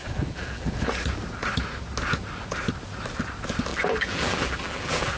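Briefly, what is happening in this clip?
Hands handling a quilt and its fabric binding strip: soft rustling and light scrapes.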